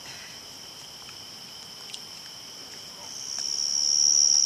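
Steady high-pitched chorus of insects. One of them grows steadily louder over the last second and a half and then stops abruptly.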